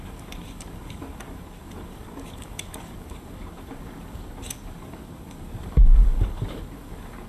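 Light scattered clicks and ticks of small model-engine parts and tools being handled during assembly, with one dull thump about five and a half seconds in.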